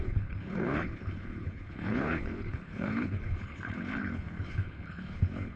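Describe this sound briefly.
Honda CRF250R's single-cylinder four-stroke engine being ridden hard, its revs climbing and dropping back over and over through the ride. Wind rushes over the microphone, with short knocks and clatter from the bike over the bumps.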